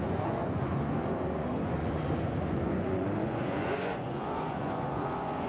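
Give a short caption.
Several dirt late model race cars running around a clay oval, their V8 engines rising and falling in pitch as they accelerate and pass.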